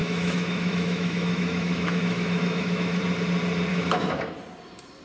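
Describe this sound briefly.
Aciera 22VA drilling-milling machine running, a steady mechanical hum from its spindle motor and drive.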